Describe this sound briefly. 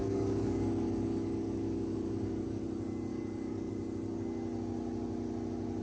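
Detroit Diesel 12V149, a two-stroke V12 diesel, running a generator set steadily at its governed 1800 rpm.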